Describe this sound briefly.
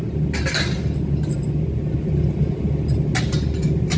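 Steel scaffold tubes and fittings clanking now and then as a scaffold is dismantled, about a dozen sharp knocks spread out over a steady low rumble.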